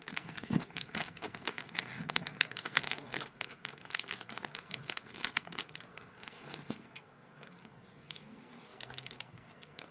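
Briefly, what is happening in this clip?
A trading-card booster pack's foil wrapper being torn open and crinkled.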